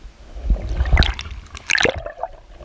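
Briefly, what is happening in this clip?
Water splashing and sloshing around a kayak being rolled over and back up, heard from a camera on its deck.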